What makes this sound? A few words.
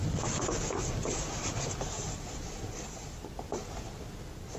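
iron on cardboard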